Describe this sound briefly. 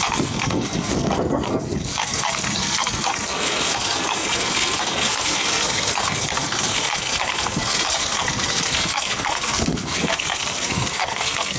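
Two coconut-shell halves knocked together by a Trotify wooden gear mechanism driven by a bicycle's front wheel, clip-clopping like a trotting horse's hooves.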